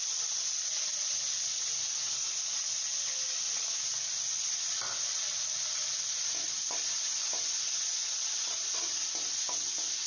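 Sliced onions sizzling steadily in hot oil in a kadai. From about halfway, a spatula stirs them, with short scrapes and taps against the pan.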